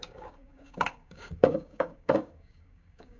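Plastic cover of a Sunvic two-port valve actuator being worked off its metal chassis by hand: a series of sharp plastic clicks and knocks, four loud ones close together in the middle, with fainter clicks before and after.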